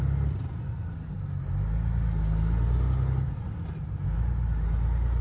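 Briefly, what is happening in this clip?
Cat 3406E inline-six diesel of a loaded Freightliner FLD120 semi pulling away, heard from inside the cab.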